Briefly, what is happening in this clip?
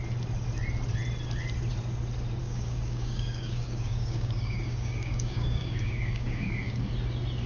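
Small birds chirping in short, quick calls over a steady low hum.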